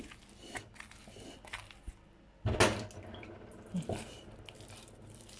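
Wet hand working soft, risen yeast dough in a pot: irregular squelching and sticky smacking, with one louder thud a little past two and a half seconds in.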